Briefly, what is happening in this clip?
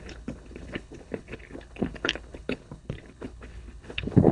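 Close-miked chewing and mouth sounds from eating soft chocolate cake: a long run of irregular short clicks and smacks.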